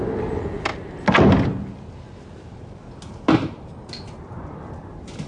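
A door slamming shut about a second in, followed about two seconds later by a second, sharper knock and a few faint clicks.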